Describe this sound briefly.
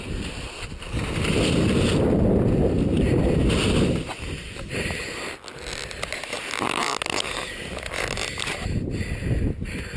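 Telemark skis scraping and hissing over snow through a run of turns, the noise swelling and easing with each turn.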